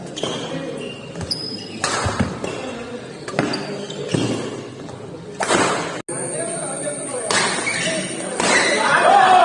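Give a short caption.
Badminton rally in a large hall.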